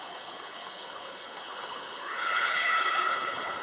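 Indoor pool hall noise of water and echo; a bit over two seconds in, a high-pitched shout or squeal from a person's voice rises briefly and is held for nearly two seconds, ringing in the hall.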